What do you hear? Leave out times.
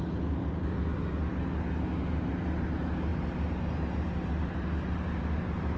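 An engine running steadily at constant speed, loud and close, with a rushing noise over its low hum.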